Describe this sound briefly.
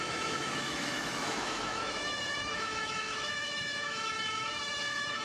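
German two-tone ambulance siren (Martinshorn) sounding on an emergency run, alternating steadily between a high and a low pitch.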